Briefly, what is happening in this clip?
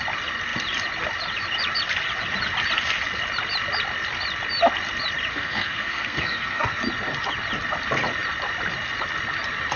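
Water splashing as wet clothes are rinsed and wrung out over a plastic tub at a hand pump. Under it runs a steady high-pitched drone.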